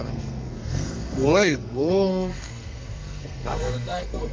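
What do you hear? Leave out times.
Men's voices talking at close range over a steady low hum, like a car engine idling.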